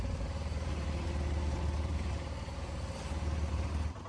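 Auto-rickshaw engine running steadily while under way, heard from inside the open passenger cabin. The engine note eases and gets quieter about four seconds in.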